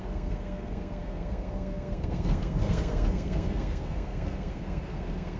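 Lorry driving, heard from inside the cab: a steady diesel engine rumble and road noise. About two seconds in comes a louder spell of knocks and rattles as the truck jolts over a damaged road.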